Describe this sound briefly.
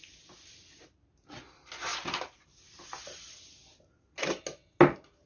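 Paper-covered diamond painting canvas rustling and crinkling in repeated bursts as its protective release paper is lifted, laid back down and rubbed flat.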